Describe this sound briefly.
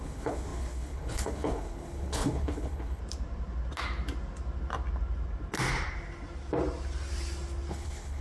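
Hand work on a car's steel body panel: rubbing, scattered clicks and knocks as the paint is wiped and a glue tab for paintless dent repair is set in place. A steady low hum runs underneath.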